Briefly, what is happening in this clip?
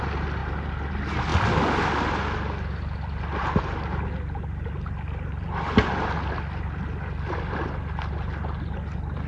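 Pond water splashing and sloshing as Asian elephants bathe and roll in it, coming in repeated surges with a few sharp slaps, over a steady low rumble.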